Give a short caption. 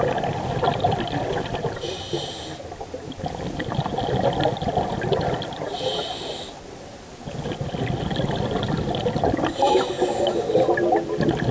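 Scuba diver breathing through a regulator underwater: a short hiss on each inhale.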